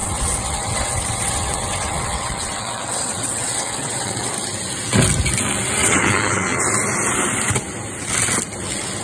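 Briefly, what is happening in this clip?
Shark DuoClean upright vacuum cleaner running steadily, its wand sucking debris out through the collar of a Hetty vacuum bag, with occasional sharp clicks as bits rattle up the wand.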